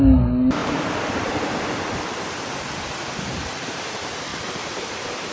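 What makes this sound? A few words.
waterfall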